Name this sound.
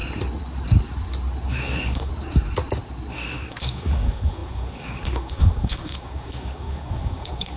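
lock pick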